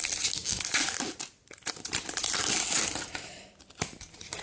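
Foil wrapper of a Pokémon card booster pack crinkling as it is torn open in the hands, in two spells with a short pause between.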